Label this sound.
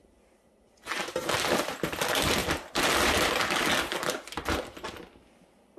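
plastic bag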